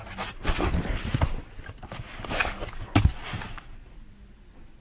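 Irregular knocks and shuffling from a handheld camera being carried about, with footsteps, and one sharp knock about three seconds in. It grows quieter near the end.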